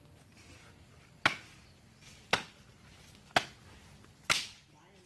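Wood being chopped by hand: five sharp chopping strikes into branches, about a second apart.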